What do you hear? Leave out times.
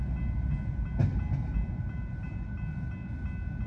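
Wheeling & Lake Erie freight train cars rolling past: a steady low rumble with wheels clacking over rail joints, slowly fading.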